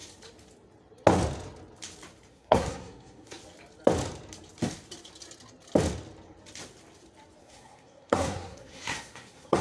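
Hammer blows breaking up a reinforced concrete slab by hand: six heavy strikes a second or two apart, each followed by a lighter knock.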